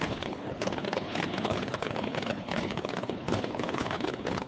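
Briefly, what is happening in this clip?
A dense, continuous barrage of fireworks: rapid overlapping bangs and crackling.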